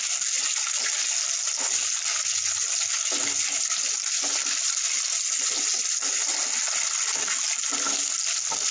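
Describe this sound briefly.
Whole boiled duck eggs frying in hot mustard oil in a kadai: a steady, loud sizzle.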